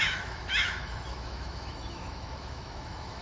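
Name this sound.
junglefowl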